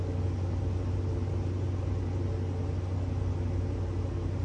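Steady low mechanical hum with a constant hiss, unchanging throughout.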